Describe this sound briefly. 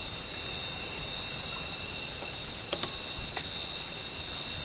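Night-time forest insect chorus: crickets trilling in one steady high-pitched drone.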